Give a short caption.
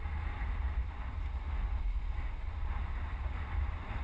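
Wind buffeting a helmet-mounted camera's microphone on a moving road bike.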